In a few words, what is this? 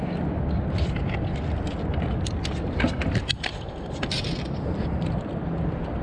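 landing net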